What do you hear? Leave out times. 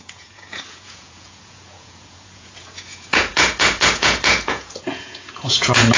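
Knife working out a hole in a piece of green wood.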